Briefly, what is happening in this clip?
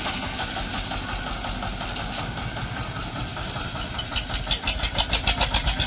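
Tractor diesel engine running under load as its front loader raises a full bucket, with a steady pulsing beat.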